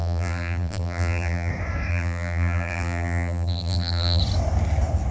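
Crows cawing, a run of several short calls in the first half, over a faint steady low rumble, with a brief high chirp about three and a half seconds in.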